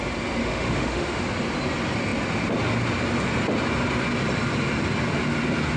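Polregio electric multiple unit pulling into a station platform: steady running noise with a low hum, and two sharp clacks about a second apart near the middle.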